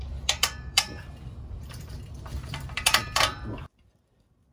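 Metal clinks and taps of steel bolts, nuts and a bracket being handled and fitted into a steel table frame: a few sharp ticks with a brief ring, then a quick cluster about three seconds in. The sound cuts off suddenly about four seconds in.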